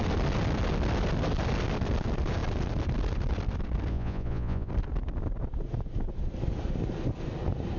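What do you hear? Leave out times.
Supercharged, nitro-burning V8 of a front-engine AA/Fuel dragster heard from its onboard camera, very loud throughout.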